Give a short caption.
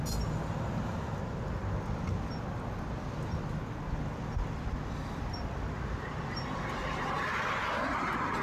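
Street traffic: a steady low rumble of vehicles.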